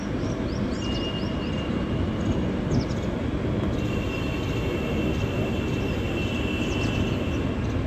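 Rumble of a train rolling slowly through a station, with a thin, steady high squeal that comes in twice. A few short chirps sound above it.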